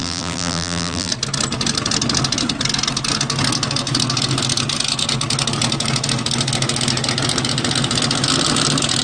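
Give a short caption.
Ferrari 275 GTC's V12 engine running at idle, with occasional rev blips.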